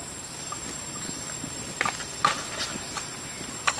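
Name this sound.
insects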